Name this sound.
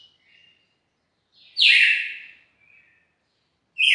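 red-cowled cardinal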